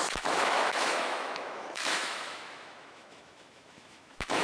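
A bundle of firecrackers tied together with gas lighters going off. A quick cluster of sharp bangs comes right at the start, another crack about two seconds in and a second loud bang near the end. Each burst is followed by a long, fading rush of noise.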